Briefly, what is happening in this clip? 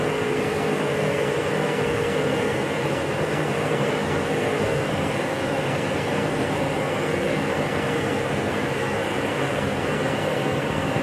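Steady mechanical hum and hiss of aquarium aeration equipment running.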